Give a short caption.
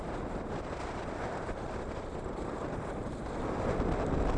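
Wind rushing over a bicycle helmet camera's microphone on a moving road bike, mixed with tyre noise on the road.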